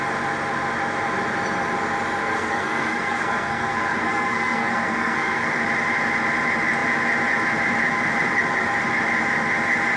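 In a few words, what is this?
lathe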